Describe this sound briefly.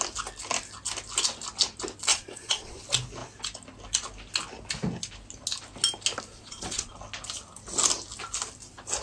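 Close-miked eating sounds: chopsticks clicking against glass and ceramic bowls and dishes, with chewing, in a dense run of short clicks.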